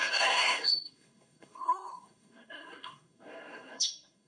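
Animal calls: a harsh cry lasting about a second, a short steady whistle about two seconds in, two rougher calls, then a sharp high squeak near the end.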